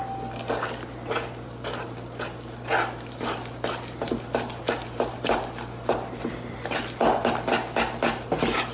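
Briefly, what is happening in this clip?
A spoon clinking and scraping against a stainless steel mixing bowl while stirring a thick white mixture, in quick, irregular strokes.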